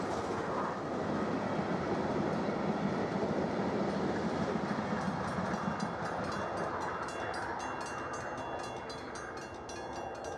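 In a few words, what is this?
steam train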